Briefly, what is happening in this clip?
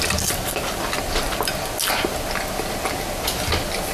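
A person chewing and biting food close to the microphone, with scattered sharp crackles and a few soft low thuds.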